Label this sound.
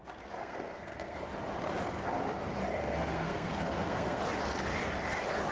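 skateboard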